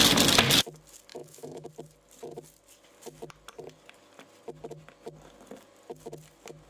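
Screwdriver backing wood screws out of a wooden cutting board to free its rubber feet: faint short squeaks and creaks recurring about once or twice a second as the screw is twisted in the wood. A loud rush of noise cuts off suddenly just over half a second in.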